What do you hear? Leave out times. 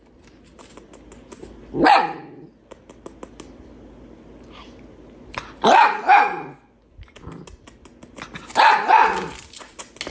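Miniature schnauzer puppy barking.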